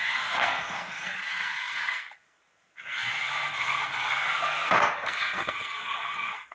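A small 3D-printed robot rover driving on a hardwood floor: its electric drive motors run and its printed rubber tyres roll over the boards in two runs, about two and a half and then nearly four seconds long, with a sharp knock about four and a half seconds in.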